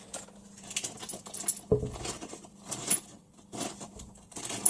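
Small broken pieces of a cast zinc-alloy bipod part clinking against each other while being handled, with a clear plastic bag rustling and one dull knock about one and a half seconds in.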